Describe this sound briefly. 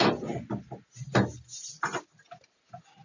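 Hand screwdriver working screws out of a Super Asia washing machine's plastic top panel.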